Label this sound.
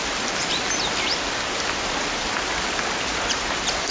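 rain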